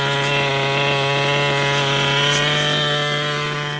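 Small two-stroke glow-fuel nitro engine of a Tamiya TNS-B RC car, running at high revs with a steady buzzing pitch that creeps up slightly and eases off a little near the end. The engine is still being broken in and is not yet tuned.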